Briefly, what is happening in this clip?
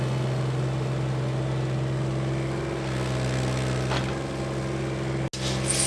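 Case CX17C mini-excavator's diesel engine running steadily while the machine digs and swings its boom.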